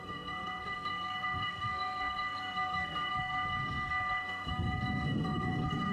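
Electric warning bells of a Dutch level crossing starting to ring, a fast, continuous metallic ringing that signals an approaching train. About two-thirds of the way in, a low rumble joins as the barrier arms begin to lower.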